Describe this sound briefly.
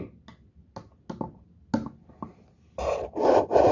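A toy horse figurine's hooves tapping on a glass mirror in an uneven walking rhythm, imitating hoofbeats.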